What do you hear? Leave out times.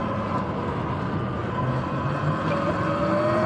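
Sur-Ron X electric dirt bike's motor whining, its pitch rising and falling several times as the bike speeds up and slows, over wind and tyre noise.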